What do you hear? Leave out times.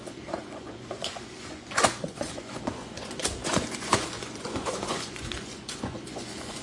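Trading-card mega box being opened by hand: scattered crinkling, tearing and tapping of cardboard and wrapper.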